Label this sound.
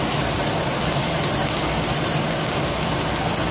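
shower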